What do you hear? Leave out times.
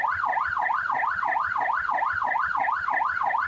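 Australian police car siren in yelp mode.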